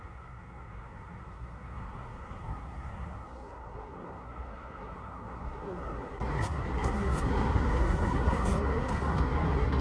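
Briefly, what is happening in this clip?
Union Pacific diesel locomotives running as they approach and pass on the track.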